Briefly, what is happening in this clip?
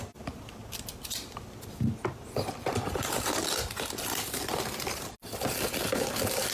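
Plastic wrap crinkling and cardboard tearing as a trading-card blaster box is opened by hand, in irregular bursts of rustling and ripping.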